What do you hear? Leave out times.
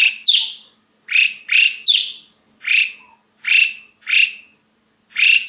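Asian pied starling (jalak suren) calling loud and shrill.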